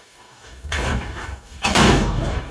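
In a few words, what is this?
thump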